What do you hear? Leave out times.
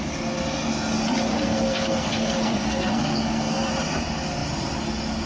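Doosan DX140 wheeled excavator's diesel engine running steadily under digging load, with a steady hum.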